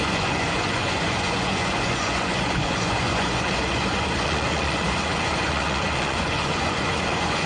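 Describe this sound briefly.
Small rocky creek running, a steady rush of water.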